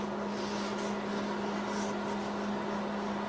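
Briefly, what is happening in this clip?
Steady electrical machine hum throughout, with a few light knocks and clicks from the wooden clock case being handled and turned over.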